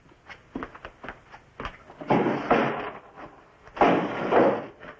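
A few footsteps on a wooden floor, then two longer scraping sounds of wood about a second apart, like a drawer or cupboard being pulled open and pushed shut.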